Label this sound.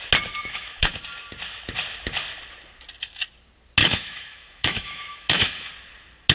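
shotgun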